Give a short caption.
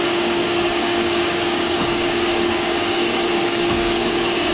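Vacuum cleaner running steadily with a constant hum and whine.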